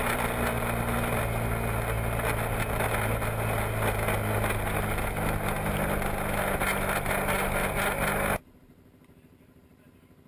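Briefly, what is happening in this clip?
Kawasaki Ninja 250R parallel-twin with a Dan Moto aftermarket exhaust running at road speed.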